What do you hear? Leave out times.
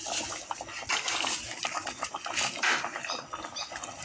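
Aluminium pot of bamboo-shoot curry boiling on a gas burner, with irregular clicks and knocks of a ladle against the pot.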